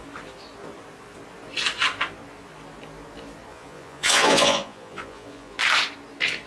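Toy rifle firing a soft-tipped plastic dart with a sharp snap about four seconds in, then another sharp clack a moment later, with fainter handling clicks before.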